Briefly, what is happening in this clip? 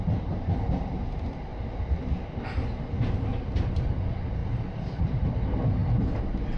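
Running noise inside a moving Yokosuka Line commuter train: a steady low rumble of wheels on rail, with a few sharp clicks scattered through.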